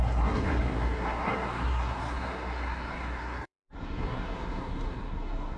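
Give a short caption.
A dog barks in two pairs of short barks over a heavy low rumble of street noise.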